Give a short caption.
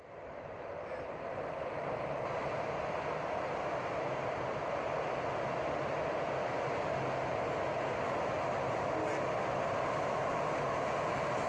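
Passenger train running past close by.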